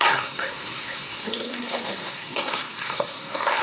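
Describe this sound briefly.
A spatula stirring and tossing shredded vegetables in a hot frying pan.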